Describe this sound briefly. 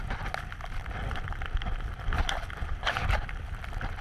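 A snowboard running through deep powder snow, with wind rushing over the camera microphone as a steady rumble.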